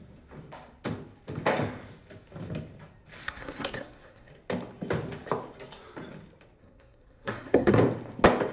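A run of irregular thuds, knocks and scuffling noises, about a dozen sharp hits, with the loudest cluster near the end.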